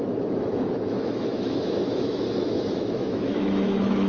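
Steady rushing noise, like wind or surf, that starts abruptly and holds level: the ambient opening of a poetry backing track. A low held note comes in near the end.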